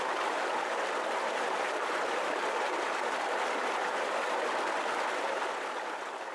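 Steady rushing noise with no pitch or rhythm, fading out near the end.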